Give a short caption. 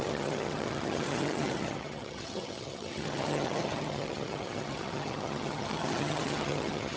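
Ocean surf breaking and washing up the beach.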